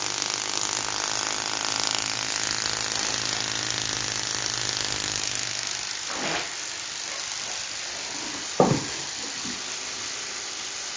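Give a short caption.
Spark plugs on a test bench firing from a VW Gol G5 ignition coil pack driven by a Speeduino ECU, a fast, even ticking at a simulated engine speed of about 1,500 rpm.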